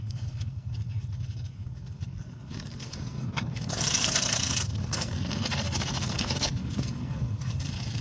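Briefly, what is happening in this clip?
Scraping and light clicking of metal plumbing parts being handled and screwed together: a threaded copper fitting and a hose bib going onto a copper pipe stub.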